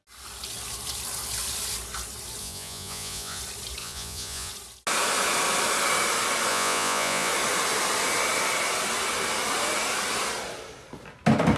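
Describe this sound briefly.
Water running at a salon shampoo bowl during a hair wash, a steady rush with a low hum.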